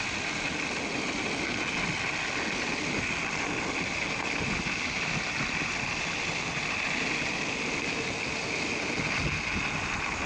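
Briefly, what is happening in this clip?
Mountain bike rolling over packed snow: a steady mix of tyre noise and rumble, with wind buffeting the microphone.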